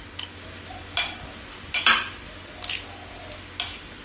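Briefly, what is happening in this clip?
Metal spoon clinking and scraping against a ceramic bowl while stirring chopped raw meat with seasonings, in irregular sharp clinks, some louder than others.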